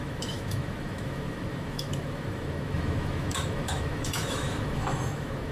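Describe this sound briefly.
Metal fork and tongs clinking and scraping against a ceramic plate while boiled chicken is shredded.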